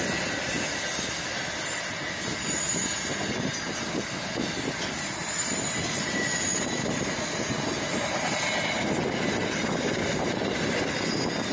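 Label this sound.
freight train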